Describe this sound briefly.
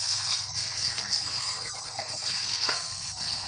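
Chopped vegetables sizzling as they fry lightly in oil in a nonstick kadai, a steady hiss, with a spatula stirring and scraping against the pan now and then.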